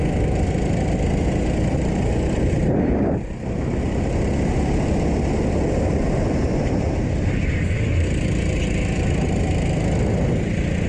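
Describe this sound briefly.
Racing kart's engine running hard at race speed, heard from on board the kart under heavy wind and track noise.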